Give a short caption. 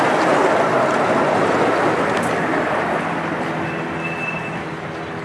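Narrow-gauge train passing close by.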